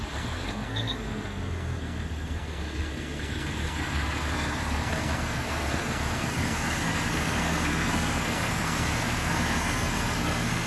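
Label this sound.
boat engine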